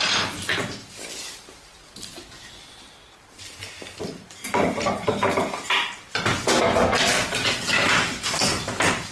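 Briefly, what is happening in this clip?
Juniper slabs and boards being handled and laid down on a wooden bench.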